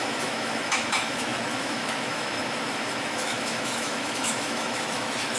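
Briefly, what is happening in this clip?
Steady kitchen background noise, like a ventilation fan running.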